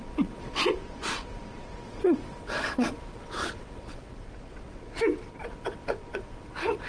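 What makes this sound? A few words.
man gasping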